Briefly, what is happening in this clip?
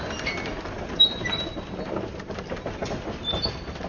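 Steam whistle of a replica Climax logging locomotive sounding two long blasts, one short and one long, the standard signal for a road crossing; each blast is a chord of several notes. Before the whistle, the steady rumble and clicking of train wheels rolling over rail joints, heard from aboard the train.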